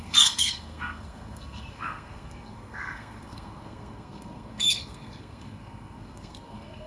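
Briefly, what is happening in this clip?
Rose-ringed parakeets giving short, sharp calls at irregular intervals.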